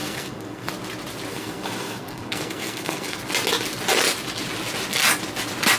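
Clear plastic packaging bag and foam wrap crinkling as a handbag is unwrapped: soft rustling at first, then several short, louder crinkles in the last two seconds.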